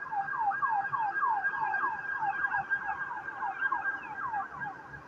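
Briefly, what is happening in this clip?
Emergency vehicle siren on a rapid yelp.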